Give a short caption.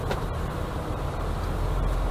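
Semi-truck diesel engine idling.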